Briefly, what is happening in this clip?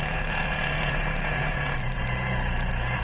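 Suzuki DR200's single-cylinder four-stroke engine running under way on a dirt trail, its pitch rising and falling with the throttle, over a heavy low rumble.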